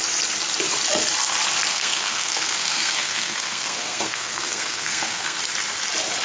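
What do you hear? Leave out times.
Pork and potato pieces sizzling in hot oil in a metal wok-style pan, a steady frying hiss. A metal spoon scrapes and knocks against the pan as the food is stirred.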